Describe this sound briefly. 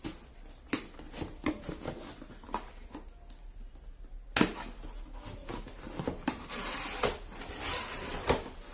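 Packing tape being slit and peeled off a cardboard box, with scattered sharp knocks and scrapes on the cardboard.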